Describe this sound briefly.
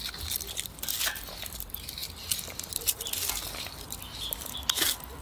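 Wood embers of a campfire crackling, with irregular sharp pops and ticks.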